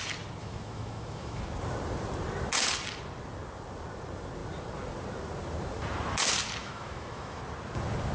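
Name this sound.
air rifle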